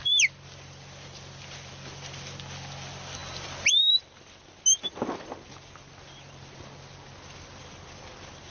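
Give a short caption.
Herding whistle commands to a working dog.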